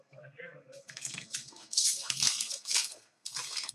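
Foil trading-card pack wrapper being torn open and crinkled: a run of irregular crackling rustles starting about a second in.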